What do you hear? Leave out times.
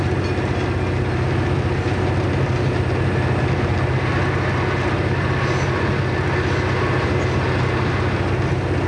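Diesel locomotive engine droning steadily, heard from inside the cab as the train runs along the track.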